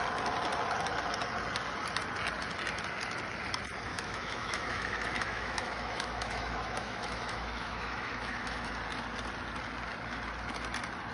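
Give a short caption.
Model train running on its track.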